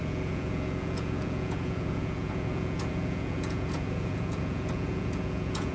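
Portable generator running steadily, with a few light metal clicks of tongs against a grill grate.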